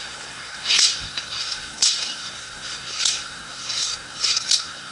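Small campfire of partly wet sticks crackling, with five sharp pops spread about a second apart.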